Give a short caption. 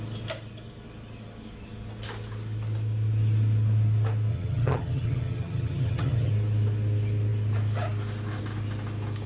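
A steady low hum that swells and fades, with scattered light clicks and knocks from a steel hose reel being handled and lifted up a stepladder.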